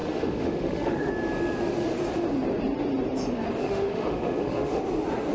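Shinkansen bullet train rolling past along the platform: a loud, steady rumble of wheels and running gear, with a brief high whine about one and a half seconds in.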